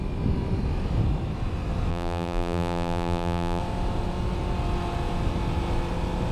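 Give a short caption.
Honda CBR600 inline-four engine under way.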